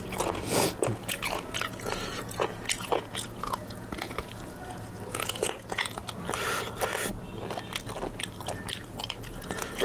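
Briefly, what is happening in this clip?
Close-miked eating by hand: biting and chewing soft spicy chicken legs and biryani rice, a steady run of sharp mouth clicks with a few longer wet chewing stretches.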